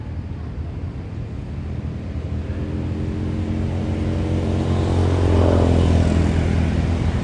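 A motor vehicle engine passing nearby, a steady hum that grows louder from about two seconds in, is loudest around six seconds in, then eases a little.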